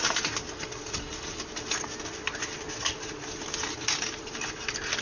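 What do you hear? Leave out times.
A sheet of paper being folded and creased by hand into an origami model: irregular crisp rustles, crackles and clicks of the paper as it is pressed and shaped. A faint steady hum runs underneath.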